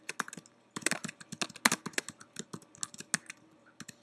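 Typing on a computer keyboard: a quick, irregular run of key clicks as a line of text is typed out, with a short pause about a second in.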